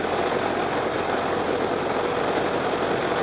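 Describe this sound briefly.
Light aircraft's piston engine running steadily while the plane taxis along the runway.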